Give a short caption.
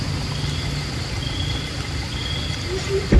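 Outdoor forest ambience.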